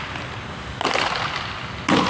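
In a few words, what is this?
catcher's mitt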